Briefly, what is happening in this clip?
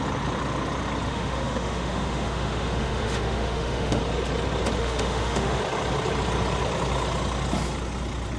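Scania R450 tractor unit's 13-litre inline-six diesel idling. It is heard at the front of the truck.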